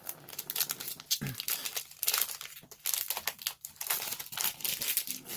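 Foil wrapper of a Pokémon Lost Thunder booster pack crinkling irregularly as it is handled and opened.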